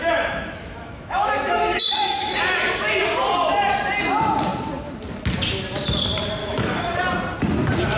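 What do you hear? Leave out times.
A basketball being bounced on a hardwood gym floor, with players' and spectators' voices echoing in a large gym.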